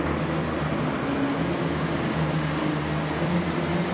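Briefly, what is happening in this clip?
John Deere Super Farm class pulling tractor's turbocharged diesel engine running flat out as it drags the weight-transfer sled down the dirt track: a loud, steady drone.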